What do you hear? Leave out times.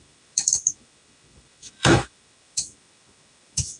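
Computer mouse clicks: about ten short, separate clicks spread unevenly, some in quick pairs or threes.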